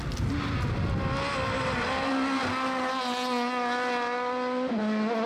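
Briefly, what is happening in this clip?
Race car engine running hard at high revs on a hill climb.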